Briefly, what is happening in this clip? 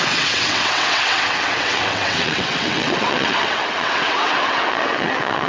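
Airbus A400M's four TP400 turboprop engines at takeoff power, a loud steady propeller drone as the airlifter rolls down the runway and climbs away.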